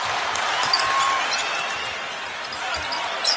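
Arena crowd noise with a basketball being dribbled on a hardwood court: a few separate bounces, and a couple of short high sneaker squeaks.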